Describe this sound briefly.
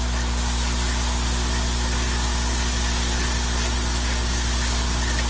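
Vibratory bowl feeder running.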